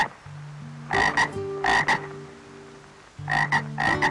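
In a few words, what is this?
frog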